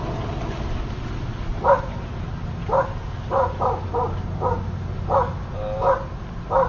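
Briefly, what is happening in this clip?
A dog barking over and over in short runs.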